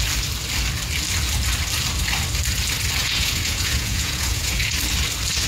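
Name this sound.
rain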